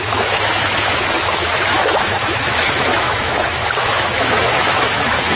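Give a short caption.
A steady rush of running water outdoors, swelling louder now and then in irregular gusts.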